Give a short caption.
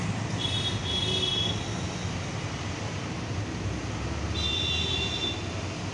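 Steady road traffic noise with a few short vehicle horn toots.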